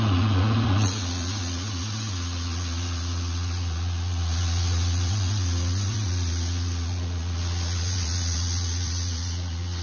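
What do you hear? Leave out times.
Whistle of steam locomotive C11 123, a 1947 Hitachi C11 tank engine.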